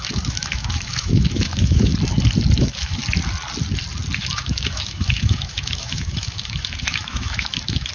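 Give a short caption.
Two whole fish sizzling and crackling in hot oil in a frying pan on a portable gas stove.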